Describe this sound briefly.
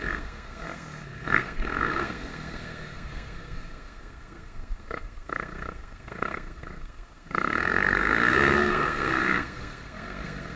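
Motocross bike engine heard on board during a lap.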